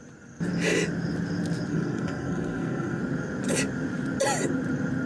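A man coughing in four short, harsh bursts spread over a few seconds, over a steady background hum that begins about half a second in.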